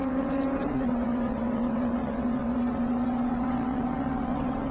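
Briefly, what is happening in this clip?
Clubman Seven-type race car's engine heard onboard at racing speed.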